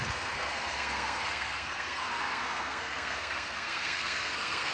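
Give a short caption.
Steady wind hiss.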